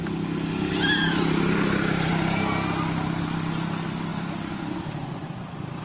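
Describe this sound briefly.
A motor engine passing.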